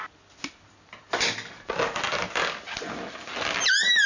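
Rustling and tearing noises of a roll of adhesive tape being worked with scissors over a rubber balloon. Near the end comes a short squeaky whine that rises and falls: the balloon's rubber squeaking under the fingers.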